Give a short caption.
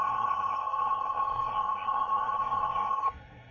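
Fire dispatch alert tones over a Uniden radio scanner's speaker: a short higher tone.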